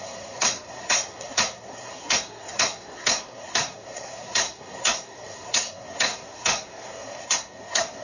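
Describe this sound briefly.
Hand hammer striking a red-hot square steel bar laid across a bench vise.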